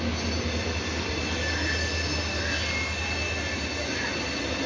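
Indian Railways diesel locomotive running close by, a steady low engine rumble with a few faint, thin high-pitched tones above it.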